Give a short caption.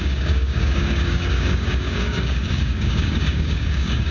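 Race truck engine at racing speed, heard onboard, its revs rising and falling several times as it laps, with wind noise on the microphone.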